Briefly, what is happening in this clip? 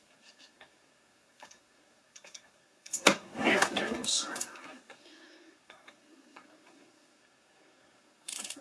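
Ratchet screwdriver clicking and steel tools and parts clinking against the cast-iron underside of a Singer 127 sewing machine as its screws are loosened.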